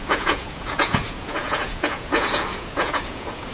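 Marker pen writing on paper: a faint run of short scratching strokes as words are written out by hand.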